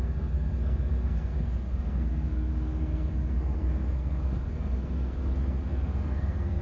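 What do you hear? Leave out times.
Daihatsu Hijet S110P kei truck's small three-cylinder engine and tyres heard from inside the cab while cruising at a steady 65–70 km/h: a constant low drone with a faint whine above it.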